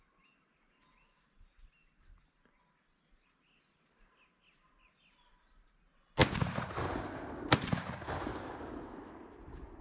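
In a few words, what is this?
shotgun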